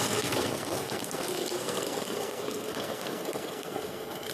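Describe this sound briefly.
Electric ride-on toy buggy driving: its small motors and plastic gearboxes whine steadily as the plastic wheels roll on asphalt.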